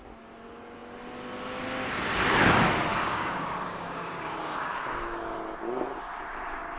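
A high-performance sports car accelerating past. Its engine and exhaust note swells to its loudest about two and a half seconds in as it goes by, then stays loud as it pulls away with the revs still climbing.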